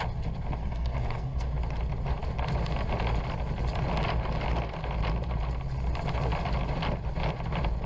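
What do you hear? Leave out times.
Ford Fiesta 1.2's engine running hard under racing load, heard from inside the cabin, with a steady low rumble and many small clicks and knocks from the rough dirt surface.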